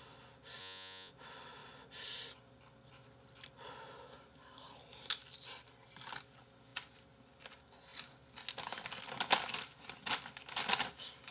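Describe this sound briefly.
Close-up chewing of crisp air-fried Bibigo dumplings.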